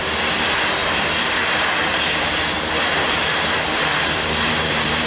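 Oxy-fuel torch flame hissing steadily as it heats a gear.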